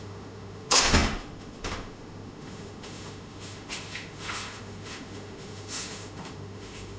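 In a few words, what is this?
door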